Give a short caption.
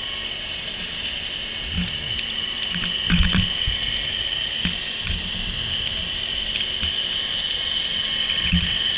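Underwater sound picked up by a camera down on the sea bed: a steady high-pitched hiss with scattered clicks and knocks as the camera shifts on the bottom.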